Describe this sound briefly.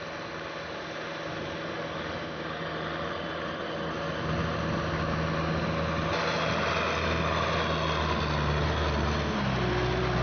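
Kubota M6040 tractor's diesel engine working under load as it pushes a front levelling blade through flooded paddy mud.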